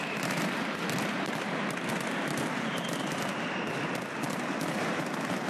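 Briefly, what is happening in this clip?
Mascletà: a continuous barrage of firecracker detonations, so dense that the bangs merge into one steady, loud crackling din.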